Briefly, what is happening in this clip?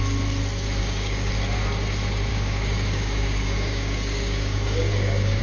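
Steady low hum of a ship's running machinery with an even hiss of ventilation over it.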